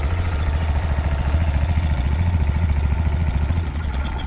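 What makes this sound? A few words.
welder engine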